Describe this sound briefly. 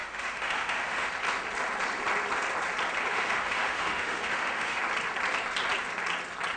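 Audience applauding.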